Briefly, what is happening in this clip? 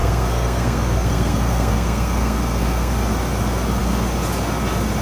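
Steady low hum of supermarket refrigerated display cases, an even machine drone with no change.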